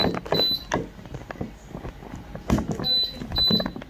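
Heat press ready alarm beeping in pairs of short high beeps, twice: once at the start and again about three seconds in. Signals that the press has reached temperature. Handling clicks and knocks sound around it, the loudest a sharp knock a little before the second pair of beeps.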